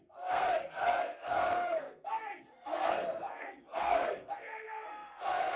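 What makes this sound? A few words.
group singing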